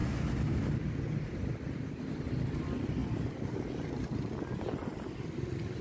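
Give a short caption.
Steady low rumble of road traffic, motorbikes passing on a wet road, mixed with wind on the microphone.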